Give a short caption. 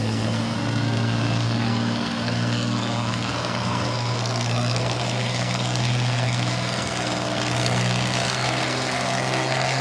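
Engine of an International Farmall tractor pulling a weight-transfer sled, running steadily under load at an even pitch. It grows gradually louder as the tractor comes down the track.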